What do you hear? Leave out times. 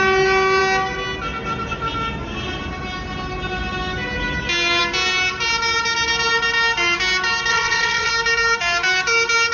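Tractor horns honking in long, overlapping blasts at several pitches as a convoy of tractors drives past, over the low running of their diesel engines.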